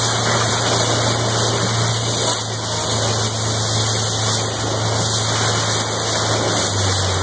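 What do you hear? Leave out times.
Boat engine running under way with a steady low hum, beneath a loud rush of wind and water spray off the hull.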